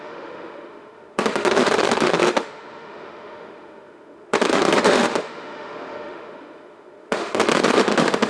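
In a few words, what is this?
fireworks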